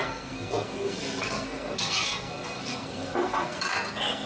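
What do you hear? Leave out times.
Kitchen pots and cutlery clinking and knocking as a pot of food is handled at the stove: a string of separate short metallic clinks and clatters.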